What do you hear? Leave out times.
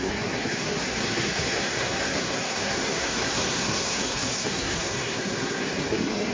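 Green China Railway passenger coaches rolling steadily past, their wheels running on the rails.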